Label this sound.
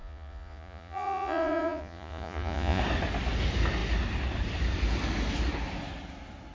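train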